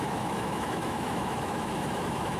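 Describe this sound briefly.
Steady rush of wind and road noise coming in through an open side window of a moving car, heard from inside the cabin.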